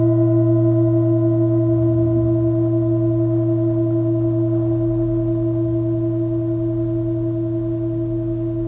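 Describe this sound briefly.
Antique singing bowl with a low fundamental near 116 Hz (B2) and several higher overtones, ringing out in one long tone that fades slowly, with a gentle wavering pulse.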